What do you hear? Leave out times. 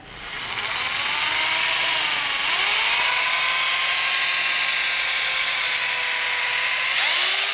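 Hyundai 20 mm SDS Plus rotary hammer drill run with no load in plain drilling mode, its motor whining up and down in speed as the variable-speed trigger is pressed harder and lighter.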